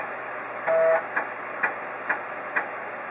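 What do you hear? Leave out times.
3.5-inch 1.44 MB floppy disk drive reading and writing during a file copy. The motor hums steadily.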